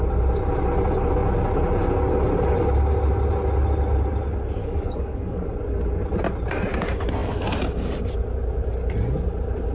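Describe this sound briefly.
A semi truck's engine running at low speed, heard from inside the cab as a steady low drone while the truck creeps forward.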